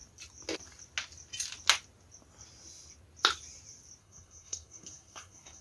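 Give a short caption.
Close-up hand-eating sounds.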